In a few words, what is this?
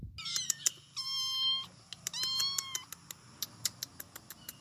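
kitten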